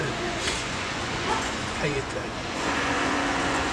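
Steady noise of street traffic, with one short spoken word about two seconds in.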